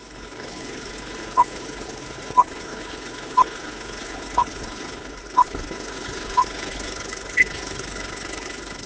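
Old film projector running with a steady clatter under a countdown leader's beeps: six short beeps a second apart, then one higher beep. It all cuts off suddenly at the end.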